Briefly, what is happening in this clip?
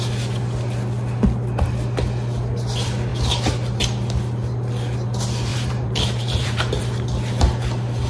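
Hands kneading and rubbing flour into sticky dough in a stainless steel bowl: soft, irregular scuffing with a few light knocks, over a steady low hum.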